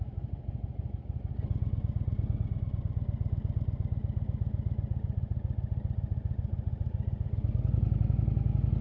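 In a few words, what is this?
motorcycle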